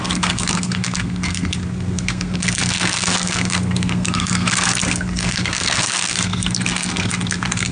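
Plastic fish-transport bag crinkling and crackling irregularly as it is handled at the water surface to let fish out, over a steady low hum.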